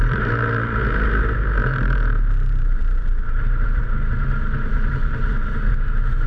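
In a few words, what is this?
snowmobile engine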